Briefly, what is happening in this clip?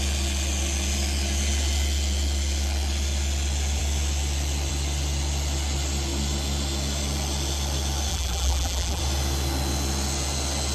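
Rupes dual-action random-orbital polisher running steadily with a yellow foam pad pressed on black car paint, polishing out holograms. It gives an even low motor hum with a few steady tones over it.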